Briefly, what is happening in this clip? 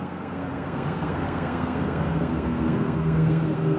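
A motor vehicle passing in the street.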